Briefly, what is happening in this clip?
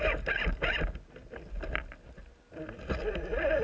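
Small electric motor and gearbox of an RC rock crawler whining, wavering up and down in pitch with the throttle in two spells separated by a short pause, with clicks and knocks of the tires over dirt and rocks.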